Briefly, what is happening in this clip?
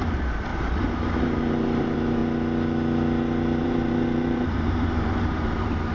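2018 Yamaha R1's crossplane inline-four, fitted with an Austin Racing exhaust, pulling hard.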